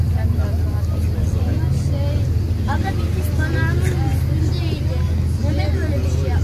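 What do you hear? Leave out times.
A boat's engine running steadily underway, a constant low drone, with people talking faintly over it.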